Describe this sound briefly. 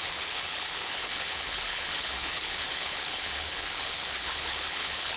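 Steam locomotive, a Baldwin 2-8-2, giving off a steady hiss of steam over a low rumble, with no exhaust beats.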